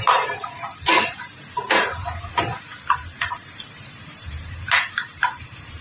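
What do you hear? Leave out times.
Slotted steel spatula stirring peanuts frying in oil in a steel pan: irregular clinks and scrapes of metal against the pan over a faint sizzle of hot oil.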